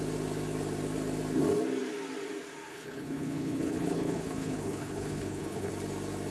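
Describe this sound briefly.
BMW E90's N52 inline-six cold-starting through a BMW Performance Exhaust with the factory resonator: the starter cranks briefly, the engine catches and settles into a loud, steady, raised cold idle at the tailpipes.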